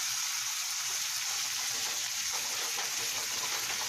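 Peppers, onions, olives and tomato paste frying in oil in a stainless steel pan, sizzling steadily, with a wooden spoon stirring through them and knocking faintly a few times.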